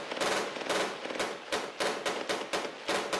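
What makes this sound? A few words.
gunfire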